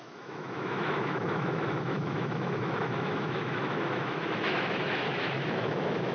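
Steady rushing roar of water and spray as a submarine's bow breaks the surface. It swells up about a second in and then holds even.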